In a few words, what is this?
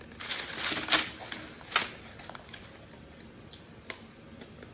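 chewing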